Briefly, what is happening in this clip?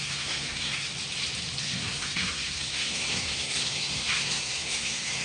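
Heavy rain mixed with hail falling and hitting hard surfaces: a steady, dense hiss flecked with many small sharp ticks.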